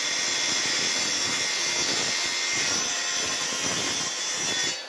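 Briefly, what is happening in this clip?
Makita plunge-cut circular saw on a guide rail cutting oak strips, a steady dense whine and rasp.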